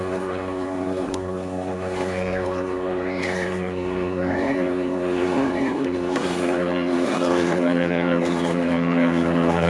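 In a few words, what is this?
motor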